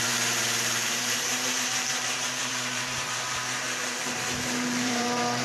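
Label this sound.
propeller motor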